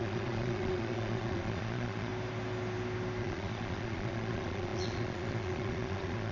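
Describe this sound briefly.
Truck-mounted tree-felling crane's engine and hydraulics running steadily.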